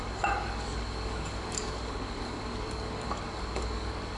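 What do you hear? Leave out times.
Kitten eating dry kibble from a ceramic bowl: faint crunching and small clicks of food against the bowl.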